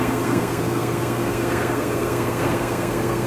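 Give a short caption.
Matrix Daytona XL stone edge shaper and polisher being jogged through its motions: a steady low hum from the machine, broken by a few knocks and clunks as the carriage and the polishing head on its index ring move.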